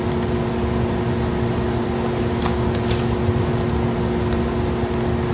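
Laptop keyboard typing: scattered, irregular keystrokes, a few clicks at a time, over a steady low electrical hum.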